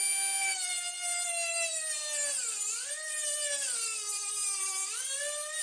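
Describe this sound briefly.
Pneumatic die grinder with a small cutting disc spinning at high speed: a high whine whose pitch sags and recovers repeatedly as the disc bites into and comes off the rim of a steel tin can, cutting away its lip.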